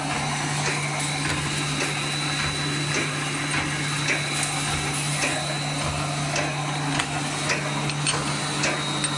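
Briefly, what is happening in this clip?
Roll welded wire mesh machine (DP-DNW-3) running in production: a steady motor hum under a stream of repeated clacking strokes as the welding head presses and welds each cross wire onto the line wires.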